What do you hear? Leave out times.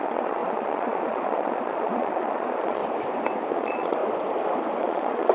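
Shallow mountain stream running over stones, a steady rushing burble.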